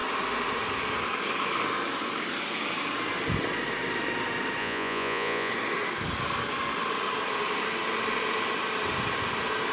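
Cecotec Foodprocessor Paprika 2000 Full's motor running steadily, spinning its citrus-juicer reamer while orange halves are pressed onto it. A few dull low thumps come through along the way.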